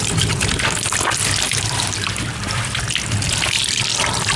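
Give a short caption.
Water from a handheld sink sprayer splashing over a man's head and trickling into the basin, with a hand rubbing through the wet hair.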